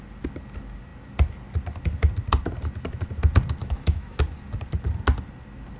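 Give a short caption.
Typing on a computer keyboard.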